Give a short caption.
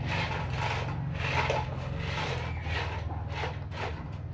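Toy RC dump truck's small electric drive motor and plastic gearbox whirring in stop-start runs as it drives over concrete, with a low hum under a noisier grinding, plus a few sharp clicks.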